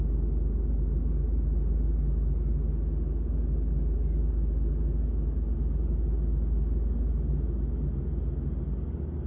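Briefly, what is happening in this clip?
Steady drone of an airliner cabin in flight.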